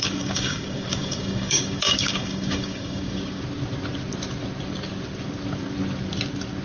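A few sharp clicks of tableware, the loudest about two seconds in, over a steady low hum.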